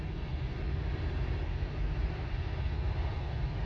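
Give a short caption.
Loaded coal hopper cars rolling past with a steady low rumble.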